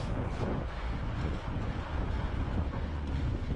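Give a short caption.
Wind buffeting a GoPro Hero 10 Black's microphone on a fat bike moving over packed snow, with scattered short clicks and rattles.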